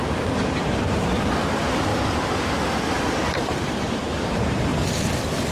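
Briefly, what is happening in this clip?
Sea surf breaking on a rocky shore with wind on the microphone, a steady rushing.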